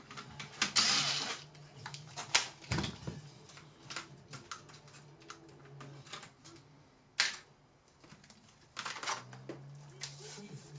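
Clicks, taps and knocks of a Dell Inspiron 15 3558 laptop's plastic palm-rest chassis and a cordless electric screwdriver being handled while screws and small boards are taken out, with a few short bursts of noise from the screwdriver and the parts.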